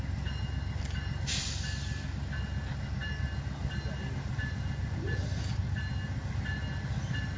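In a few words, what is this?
train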